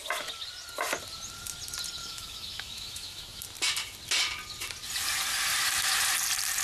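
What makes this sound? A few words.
frying fat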